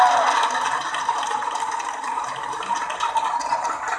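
Steady, hiss-like badminton arena noise, mostly crowd, heard during a rally, with a brief squeak near the start.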